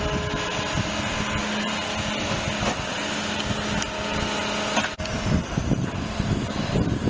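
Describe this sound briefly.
Diesel engine of a John Deere excavator running with a steady hum.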